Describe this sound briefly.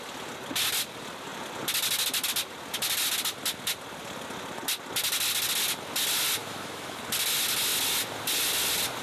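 Sopwith Pup's rotary engine starting after a hand-swung propeller.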